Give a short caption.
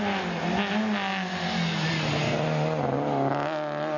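Peugeot 206 rally cars driving hard past one after another, engines revving up and down as they brake and accelerate through the gears. The engine note breaks off abruptly several times as one car gives way to the next.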